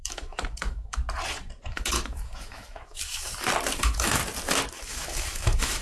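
A baseball card pack being torn open and handled: the wrapper tearing and crinkling in a string of short rustles and clicks, busiest from about three seconds in.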